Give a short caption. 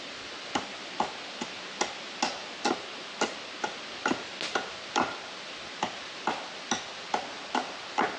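A hand tool striking a cedar log over and over.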